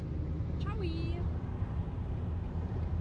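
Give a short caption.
Steady low drone of a van's engine and tyres on the road, heard inside the cab while driving, with a woman talking at intervals over it.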